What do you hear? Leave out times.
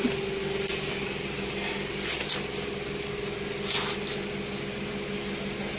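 A steady low hum with a few light clicks and rustles scattered through it.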